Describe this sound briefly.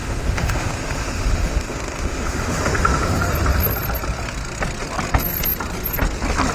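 Radon Swoop enduro mountain bike rolling fast down a dirt and rock trail: tyres running over the ground and the bike rattling, with many short sharp knocks from bumps and stones. Wind rumble on the camera microphone runs underneath.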